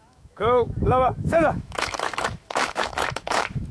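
A man's voice sounding three drawn-out syllables, followed about two seconds in by a quick run of short, sharp, noisy bursts.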